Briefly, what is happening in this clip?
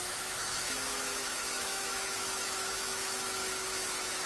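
Electric power tool running steadily, a loud even hiss over a motor hum whose pitch steps slightly up and down a few times as the load changes.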